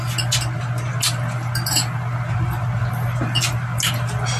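Eating at a table: about five short, sharp clinks and clicks of cutlery against plates, the loudest about a second in and again near the end, over a steady low hum.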